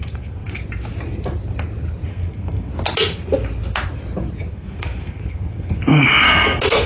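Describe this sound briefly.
Light metal clicks and taps as the timing chain and cam sprocket of a Polaris ATV engine are worked into place by hand.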